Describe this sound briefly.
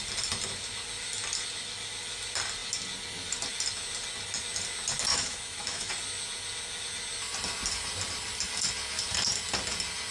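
K'Nex ball machine running: a steady hum from the lifts' motors and gearing, with scattered plastic clicks, knocks and clatters as balls run along the tracks.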